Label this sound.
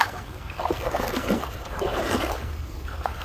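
wading footsteps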